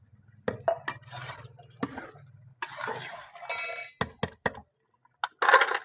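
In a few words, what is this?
ladle and pot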